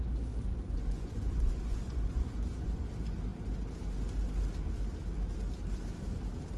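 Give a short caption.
Wind buffeting the microphone as a heavy low rumble.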